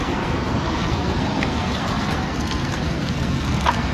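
Wind buffeting the camera microphone: a steady, flickering low rumble with a faint hiss, and a few faint knocks.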